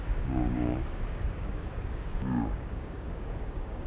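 Two short, low, wordless vocal sounds from a man, about half a second in and again near the middle, over a steady low rumble of wind on the microphone.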